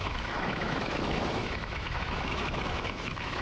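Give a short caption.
Wind rushing over the microphone with the scrape of skis on choppy snow during a downhill run.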